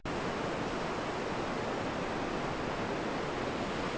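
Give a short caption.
Ocean surf breaking on a wide sandy beach: a steady rush of noise.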